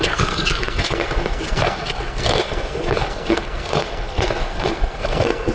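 Green-coloured crushed ice crunching as it is bitten and chewed: a steady run of sharp crunches, about three a second.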